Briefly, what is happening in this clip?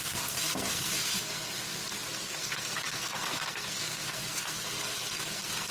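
Mushrooms and onion sizzling in a hot frying pan, stirred with a wooden spatula that knocks and scrapes against the pan.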